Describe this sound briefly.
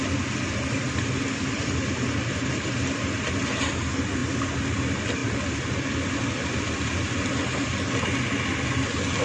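Marinated beef simmering in a pot as its liquid cooks down: a steady bubbling, sizzling noise over a constant low hum, with a few sharp clicks.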